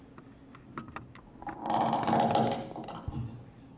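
Handling noise from a clip-on lapel microphone being adjusted: scattered clicks, with a louder rustle of cloth and mic for about a second in the middle.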